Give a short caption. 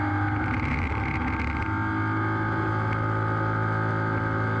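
In-car sound of a BMW 700 racer's air-cooled flat-twin engine running at speed, its pitch holding steady.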